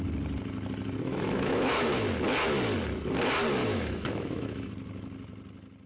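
A motorcycle engine starts and revs, its pitch climbing and dropping several times in a row, then it fades away and cuts off near the end.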